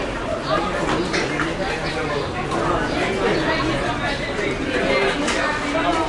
Bratislava, Market at Žilinská street - Market atmosphere XI
recorded with binaural microphones